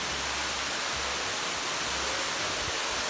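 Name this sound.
waterfall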